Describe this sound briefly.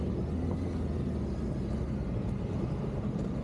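Honda Africa Twin CRF1100's parallel-twin engine running steadily at low to moderate revs as the bike is ridden on a dirt track, its pitch rising and falling a little with the throttle.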